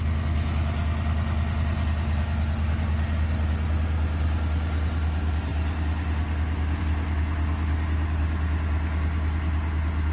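Ford F-250 pickup's 351 V8 idling steadily, a low even hum. The seller says the engine has a miss.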